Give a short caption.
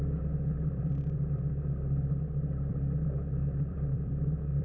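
Outboard motor on an aluminium fishing boat running steadily.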